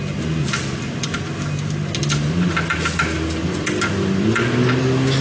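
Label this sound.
machine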